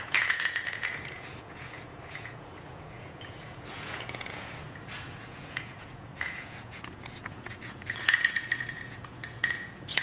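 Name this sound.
bowling pins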